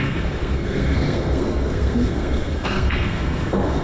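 Snooker balls clicking: a sharp click as the cue ball strikes a red right at the start, then fainter short knocks around three seconds in over low hall ambience.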